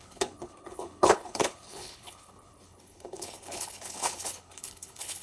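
Fingers tapping, knocking and picking at a cardboard advent calendar. There are sharp clicks in the first half, the loudest a little under a second in, then a stretch of scratching and tearing cardboard as a small numbered door is worked open.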